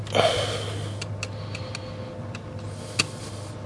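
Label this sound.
wire handling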